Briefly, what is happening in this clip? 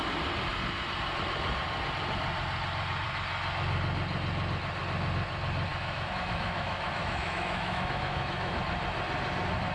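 John Deere 8130 tractor's six-cylinder diesel engine running steadily at idle.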